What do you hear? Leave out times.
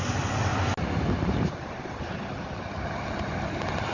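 Heavy trucks and cars passing on a highway, with engine and tyre noise throughout.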